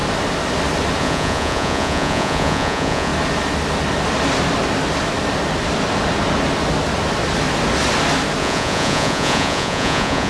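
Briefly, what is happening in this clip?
Loud, steady rushing noise of hurricane wind and driving rain, turning into the roar of heavy storm surf breaking on the beach.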